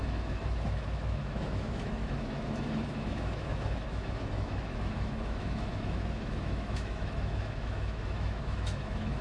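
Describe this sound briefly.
Small fishing boat's engine running steadily with a low hum.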